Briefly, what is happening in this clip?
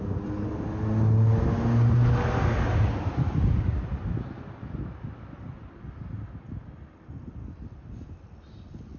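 A road vehicle passing by.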